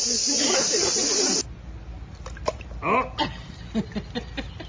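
Loud, steady chorus of insects with voices under it, cutting off abruptly about one and a half seconds in. After that it is much quieter, with scattered clicks and a brief voice.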